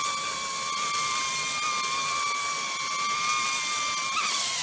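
Hubsan H002 Nano Q4 micro quadcopter's four tiny coreless motors and propellers spinning with a steady high-pitched whine, which winds down and stops near the end.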